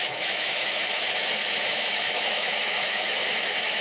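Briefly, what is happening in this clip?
Cordless drill driving a 5-inch Diablo hole saw through a CASTICO stone shower wall panel.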